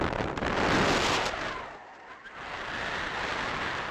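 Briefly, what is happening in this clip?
Wind buffeting a helmet-mounted camera's microphone during a parachute descent.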